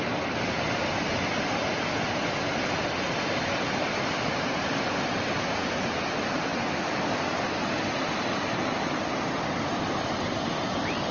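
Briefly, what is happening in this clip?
Small waterfall pouring over a rock ledge into a pool: a steady, unbroken rush of falling water.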